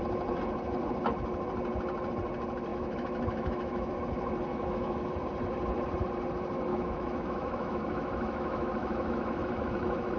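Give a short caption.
Drill press motor running steadily while pilot holes are drilled through a metal hinge bracket. A few sharp clicks.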